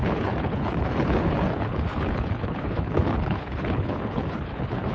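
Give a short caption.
Hurricane-force wind buffeting the microphone as a steady rushing noise, over storm-surge waves breaking and washing across a flooded road.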